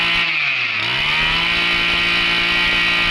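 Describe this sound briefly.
Tanaka 23cc two-stroke brush cutter engine revving up to a steady high-pitched full throttle.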